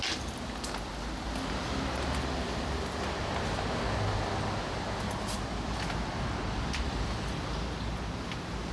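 Street ambience: a steady rumble of road traffic with a few faint clicks scattered through it.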